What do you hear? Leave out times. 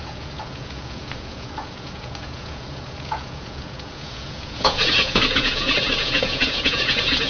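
Fried rice sizzling in a wok over a high gas flame while a metal ladle stirs and scrapes it in bursts.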